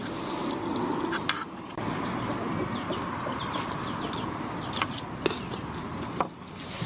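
Utensils clicking a few times against clay bowls during a meal, with a hen clucking in the background.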